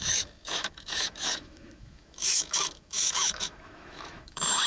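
Short mechanical buzzes, mostly in pairs, from the model plane's servos moving the control surfaces. About four and a half seconds in, the plane's electric motor and pusher propeller start up and run with a steady whine.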